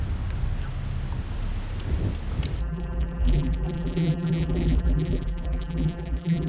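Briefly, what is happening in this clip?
Wind buffeting the microphone.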